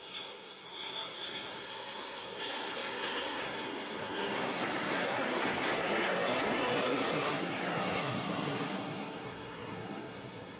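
Boeing 727-200F freighter's three Pratt & Whitney JT8D turbofans on final approach, passing close by. A high whine that slowly drops in pitch sits over the engine noise, which builds to a peak about halfway through and then fades away.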